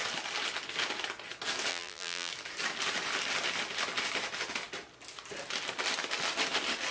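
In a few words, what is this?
paper wrapper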